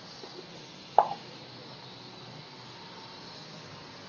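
A man drinking from a plastic cup: one short, sharp pop about a second in, with a fainter one just after, over quiet room hiss.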